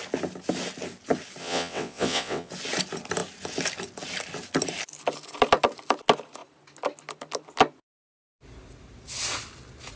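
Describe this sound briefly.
Hands pressing and squeezing airy slime, giving dense, irregular crackling and popping as the trapped air bursts.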